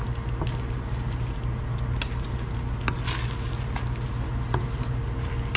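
Wooden spatula stirring bell pepper and carrot strips through simmering sauce in a stainless steel pan: soft wet stirring with scattered light clicks of the spatula against the pan, over a steady low hum.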